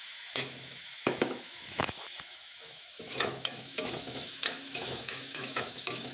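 Oil sizzling in a steel kadai while a steel ladle stirs the frying pieces, the metal scraping against the pan. There are a few separate scrapes at first, then steady stirring from about halfway through.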